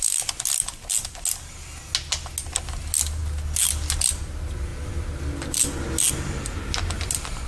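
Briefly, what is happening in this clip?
Ratchet wrench with a 10 mm socket clicking in quick runs as it backs off the valve cover nuts on a small diesel engine.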